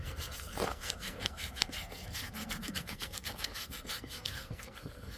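Scratchy rubbing of a hand and gauze pad against a horse's hair and skin: a quick, irregular run of short scrapes.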